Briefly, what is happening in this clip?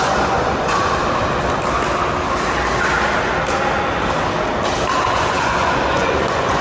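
Pickleball rally.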